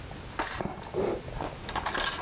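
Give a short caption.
Lego pieces handled in the hands: a scatter of small, sharp plastic clicks and rattles as a minifigure is fitted together and the toy jeep's roof is handled, with soft rustling of fingers between.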